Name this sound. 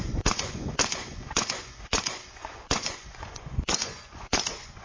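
gunshots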